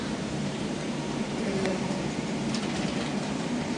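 Steady mechanical hum under an even rushing noise, with a few faint ticks.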